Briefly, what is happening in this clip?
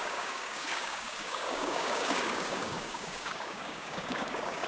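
Sea waves washing onto the beach.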